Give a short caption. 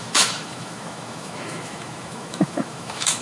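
Nerf foam-dart blasters being primed and fired: a string of sharp snaps and clicks at irregular intervals.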